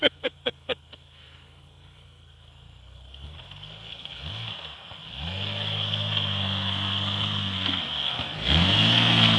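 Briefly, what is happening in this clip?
Jeep Cherokee XJ engine revving in repeated surges as it climbs a steep dirt mound, the pitch rising and falling.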